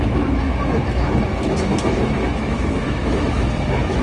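Running noise inside a JR East E231-500 series Yamanote Line car (MoHa E231-591) travelling at speed: a steady rumble of wheels on rail, with a few faint clicks about two seconds in.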